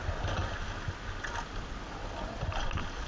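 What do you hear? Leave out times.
Sweep-oar rowing shell under way at light pressure on choppy water: water sloshing along the hull.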